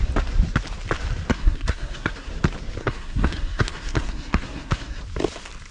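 Running footsteps of a trail runner on a dirt and rock mountain trail: a quick, even stride of about three footfalls a second. The footfalls thin out near the end as the runner slows.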